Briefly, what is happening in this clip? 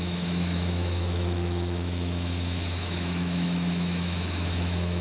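Embraer EMB-120 Brasilia's Pratt & Whitney Canada PW118 turboprop and four-blade propeller running steadily, heard from inside the cabin while the airliner moves on the ground.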